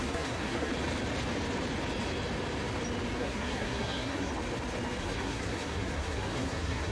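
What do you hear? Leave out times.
Loaded freight tank cars rolling past close by: a loud, steady rumble and rattle of steel wheels on rail, with thin steady high tones ringing above it.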